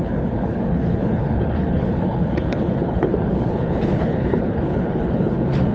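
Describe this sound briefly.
Cabin noise inside a Kyushu Shinkansen train running on elevated track.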